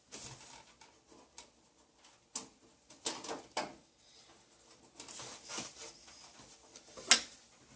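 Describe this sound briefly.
Perforated metal side panel of a tower PC case being slid and pressed into place on the case: irregular scrapes, clicks and knocks of panel against frame.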